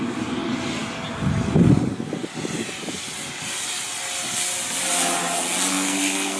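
Electric quarter-scale RC Piper Cub flying past, its brushless outrunner motor and 20x6 propeller whirring steadily, the tone rising a little in pitch over the last few seconds. A brief low rumble comes about one and a half seconds in.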